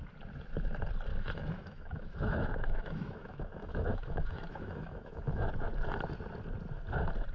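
Stand-up paddleboard paddle dipping and pulling through calm sea water, with a splash and gurgle at each stroke. The strokes come in a loose rhythm, about five of them.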